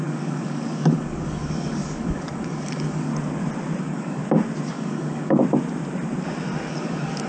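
Sharp knocks of fishing gear being handled on a kayak: one about a second in, a louder one about four and a half seconds in, and a quick pair a second later. A steady low background noise runs underneath.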